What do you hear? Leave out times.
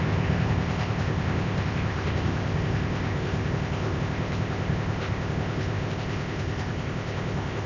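Old Frick circular sawmill running: the big head saw and its drive give a loud, steady hum with a strong low tone.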